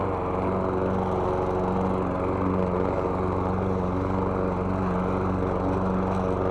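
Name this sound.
lawn mower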